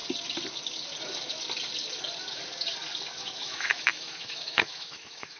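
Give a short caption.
Kitchen handling sounds over a steady high hiss: scattered clicks and knocks of utensils and dishes.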